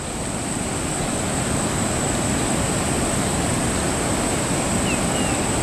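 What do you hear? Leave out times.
Steady high-pitched drone of insects, likely cicadas or crickets, over a constant low rushing hum of outdoor ambience.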